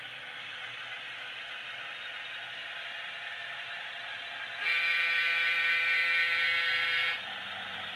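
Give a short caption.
A model diesel locomotive's onboard sound system blowing a multi-note horn in the grade-crossing pattern (long, long, short, long), over the steady running and rail clatter of model trains on the track.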